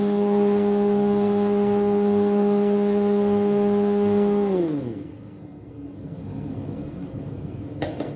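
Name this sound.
spindle moulder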